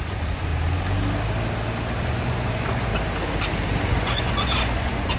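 Heavy diesel engines of a D60 bulldozer and a 25-tonne dump truck running as the truck raises its tipper bed. The engine note gets louder about half a second in, and scattered knocks come in the second half.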